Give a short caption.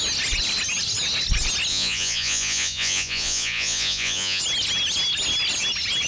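A dense chorus of many small songbirds chirping and trilling at once.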